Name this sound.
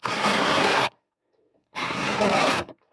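impact driver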